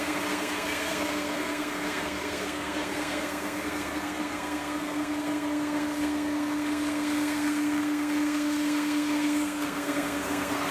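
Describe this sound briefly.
Pillow filling machine running with a steady mechanical hum and whir.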